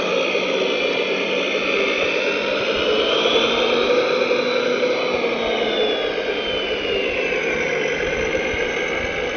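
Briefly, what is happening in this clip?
Electric gear motors of a large remote-control Volvo A45G model dump truck whining steadily.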